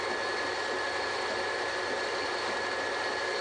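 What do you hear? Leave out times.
Drilling rig machinery running steadily: a loud, constant mechanical din with a steady high whine over it.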